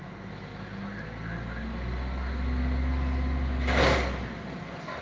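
Garbage truck engine revving up to drive its hydraulic lift, its low drone rising and holding. A loud crash about three and a half seconds in as the raised container is dumped into the truck.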